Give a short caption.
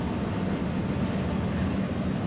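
Freight train of double-stack intermodal well cars rolling past steadily at close range, its steel wheels running on the rails in an unbroken rumble.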